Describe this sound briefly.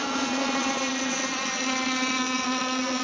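Engine of a fast radio-controlled racing boat running flat out, a steady high buzz with a slightly wavering pitch that swells and fades as the boat passes close and runs away.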